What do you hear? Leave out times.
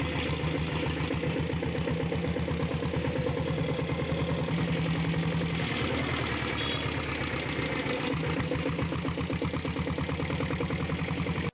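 Royal Enfield Bullet's diesel engine running as the motorcycle is ridden, with a fast, even clatter of firing strokes.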